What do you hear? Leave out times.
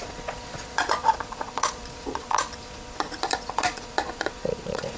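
Light clicks and taps from handling a circuit board in a clamping PCB holder, scattered throughout.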